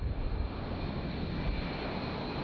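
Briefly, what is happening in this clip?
Airbus A400M Atlas's four turboprop engines, with their eight-bladed propellers, running as it flies low on approach.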